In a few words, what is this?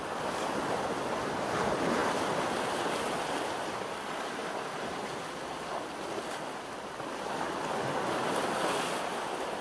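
ocean waves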